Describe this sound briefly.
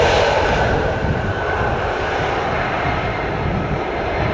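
Twin jet engines of an Aer Lingus narrow-body airliner on its landing run.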